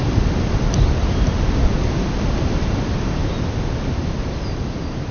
Unusual calm day in the forrest near WCS research station, almost no wind.
"Karukinka is a private park, austral and remote, located on a peninsula of Tierra del Fuego, at the southern tip of Chile. Is difficult to access, but its almost infinite 300,000 hectares are open to those who wish to venture between their ancient lenga beech forests, its always snowy mountains and lush wetlands with native flora and fauna."